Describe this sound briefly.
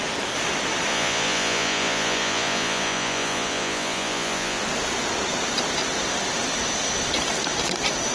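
Steady, even rush of water from a tall waterfall dropping down a cliff face.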